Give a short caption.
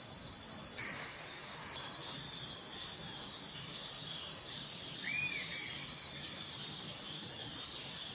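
A steady, shrill chorus of insects, high-pitched and unbroken.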